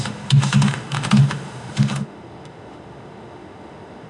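Computer keyboard typing: a quick run of keystrokes that stops about halfway through.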